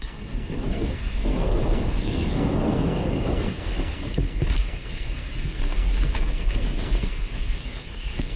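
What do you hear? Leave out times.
Wind rushing over the camera's microphone as a YT Capra mountain bike descends a dirt trail at speed, with its tyres rumbling on the dirt and the bike clattering over roots and bumps, including a few sharp knocks.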